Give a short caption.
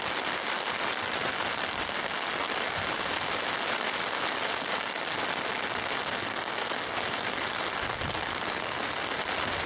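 Steady rain falling and pattering on the tarp overhead, an even hiss of drops.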